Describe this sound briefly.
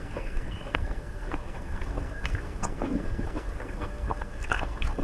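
Close-miked eating sounds of braised meat being eaten by hand: wet chewing, lip smacks and short sucking clicks.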